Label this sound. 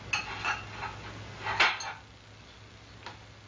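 dishes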